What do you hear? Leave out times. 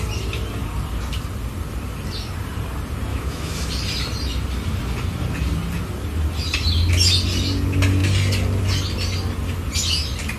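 A person eating noodles from a stainless steel colander.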